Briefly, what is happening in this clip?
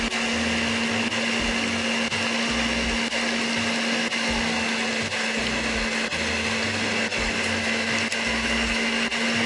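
Electric stand mixer running steadily on low speed, its beaters whisking a liquid berry mousse mixture in a stainless steel bowl: a constant motor hum with a higher whine.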